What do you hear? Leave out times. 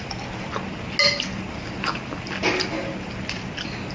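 A person eating noodle soup, faint chewing and mouth sounds.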